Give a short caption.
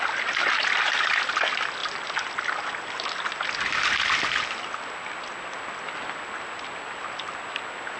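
Red deer stag moving in a shallow mud wallow.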